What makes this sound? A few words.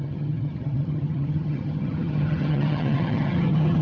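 engine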